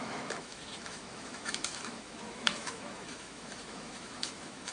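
Scissors giving a handful of faint, separate snips and clicks as they trim small bits off a buzzbait blade blank.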